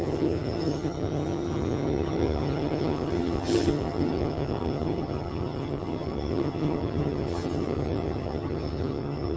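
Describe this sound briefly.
Passenger train running on the rails, with the rumble and clatter of its wheels.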